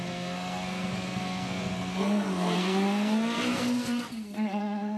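Volkswagen Golf Mk2 rally car's engine held at steady high revs on the drag start line. About two seconds in it launches: the engine note dips, then climbs and gets louder as the car pulls away past. It settles into a steady, slightly higher note near the end.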